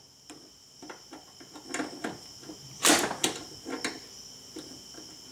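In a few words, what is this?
power drill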